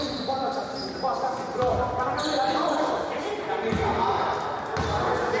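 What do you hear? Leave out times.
A basketball being dribbled on a hardwood court during live play, with repeated bounces, the brief high squeaks of players' shoes, and indistinct voices from the court, all echoing in a large, near-empty indoor hall.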